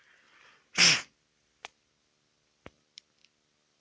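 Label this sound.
sneeze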